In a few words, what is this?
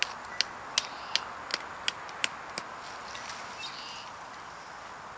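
hammering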